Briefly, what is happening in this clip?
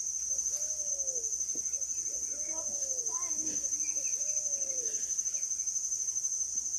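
Steady high-pitched insect trill from the riverbank vegetation.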